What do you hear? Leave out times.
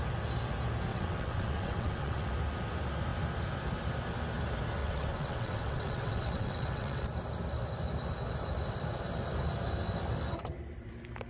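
Walk-in freezer condensing unit running with its Copeland Scroll compressor, a steady low hum, started by pushing the contactor in by hand because its coil gets no power.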